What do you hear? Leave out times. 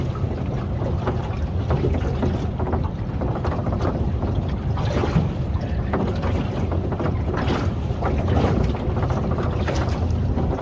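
Small boat's outboard motor running steadily, with wind buffeting the microphone.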